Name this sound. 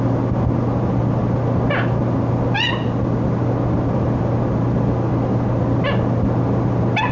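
parrot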